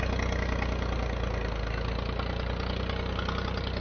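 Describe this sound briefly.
Old Ford 4500 backhoe's diesel engine running steadily, freshly revived after sitting unused for years.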